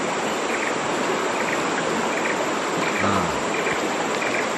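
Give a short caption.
Steady rush of a shallow river running over stones.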